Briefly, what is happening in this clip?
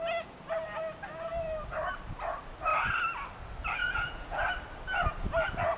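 A pack of beagles baying on a rabbit's trail. A few calls come first.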